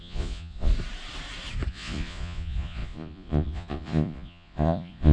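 Scraping and rubbing, then a run of knocks and thumps, from a van's interior wall panels being pulled and worked loose.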